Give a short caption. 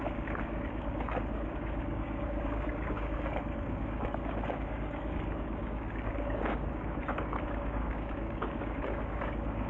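Fishing boat's engine running steadily at low revs, a constant low hum with a faint steady tone, mixed with wind on the microphone.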